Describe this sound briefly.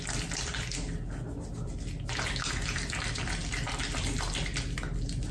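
Hands rubbing foaming face cleanser over a wet face: a faint wet swishing and squishing of lather, coming in uneven bursts with short pauses.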